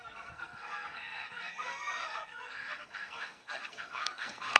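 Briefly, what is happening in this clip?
Chickens clucking continuously, with rooster crowing now and then. A few knocks come through as the hinged wooden-and-corrugated-metal lid of a boot-bath box is lifted and propped.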